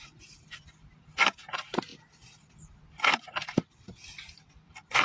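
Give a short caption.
Foot-operated shears rigged on a wooden board snipping through bundles of plant roots.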